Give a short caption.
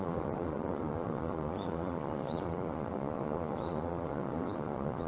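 Two common kingfishers calling.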